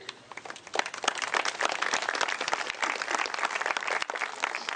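Audience applauding, beginning faintly and swelling to full clapping about a second in.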